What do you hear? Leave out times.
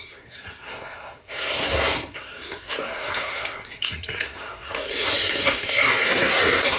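Eating sounds of two people having ramen: metal chopsticks clicking against bowls.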